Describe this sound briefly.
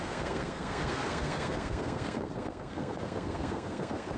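Wind buffeting the microphone over a steady wash of sea water, rising and falling in gusts.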